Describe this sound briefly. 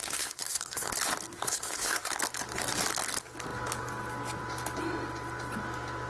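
Crinkling and tearing of a foil trading-card pack wrapper, in two irregular crackling stretches, along with cards being handled.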